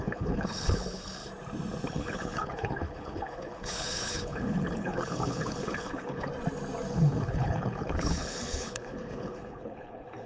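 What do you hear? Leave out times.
Scuba diver breathing through a regulator underwater.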